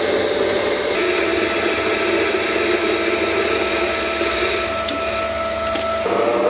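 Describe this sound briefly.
Metal lathe running, its spindle and motor giving a steady hum as a tool turns a metal workpiece.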